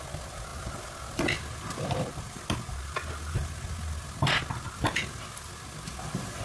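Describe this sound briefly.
Scattered faint clicks and crackles.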